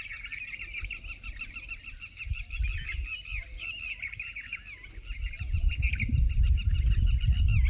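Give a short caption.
A dense, continuous chorus of small birds chirping and twittering.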